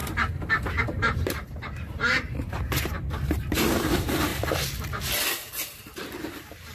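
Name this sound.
poultry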